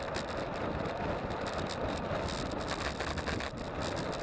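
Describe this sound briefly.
Steady wind rush and tyre-on-asphalt noise from a road bike riding at race speed, picked up by a bike-mounted camera's microphone, with scattered light clicks and rattles.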